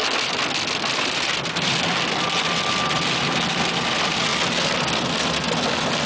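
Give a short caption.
Rain beating on a car's roof and windshield, heard from inside the cabin as the car drives on a wet road.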